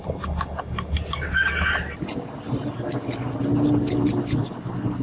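Scattered small clicks and taps as hands handle a lighter and press on the vinyl-wrapped wooden speaker box, with a short low hum about four seconds in.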